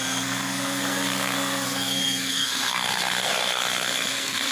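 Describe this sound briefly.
Align T-Rex 700 electric RC helicopter spooling up.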